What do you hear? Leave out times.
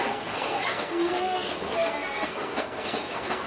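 Calico Mine Ride's ore-car train rolling along its track, the wheels clattering in a steady, even rhythm under indistinct riders' voices.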